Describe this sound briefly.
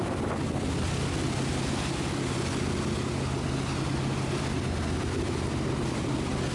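Motorboat engine running steadily at speed, a low drone under heavy wind buffeting on an unshielded microphone and the rush of water past the hull.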